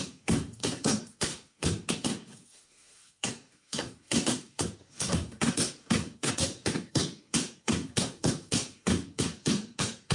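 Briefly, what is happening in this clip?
Tap shoes striking a board in quick, rhythmic tap-dance steps.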